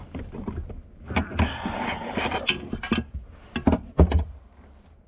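Hands working plastic HVAC parts under a truck's dashboard: rustling and scraping with several sharp knocks and clicks, the loudest knock about four seconds in. The handling goes quieter near the end.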